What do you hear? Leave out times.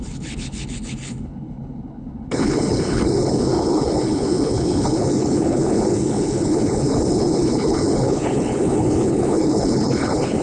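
A few faint file strokes on the brass ring.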